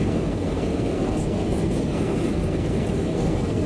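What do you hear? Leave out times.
Steady low rumble of an Airbus A320's engines and rushing air, heard inside the cabin beside the wing during the descent to land.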